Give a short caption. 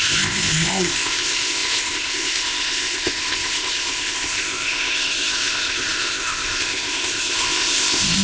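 Beef pieces searing in hot fat in an aluminium Afghan kazan pressure cooker: a steady sizzle, with the meat turned now and then with tongs.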